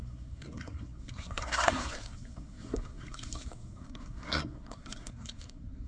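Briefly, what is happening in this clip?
A fishing reel is cranked in a few short turns.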